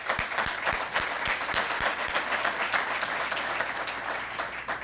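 Audience applauding. One person claps loudly close to the microphone, about four claps a second for the first two seconds, and the applause then fades away near the end.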